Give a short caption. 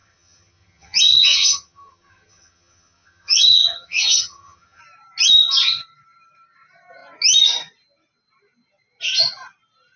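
Dusky lory screeching.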